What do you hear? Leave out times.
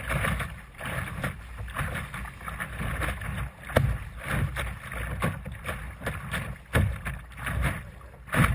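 Water rushing and slapping against the hull of a Sunfish sailing dinghy under way, in irregular surges, with wind buffeting the microphone.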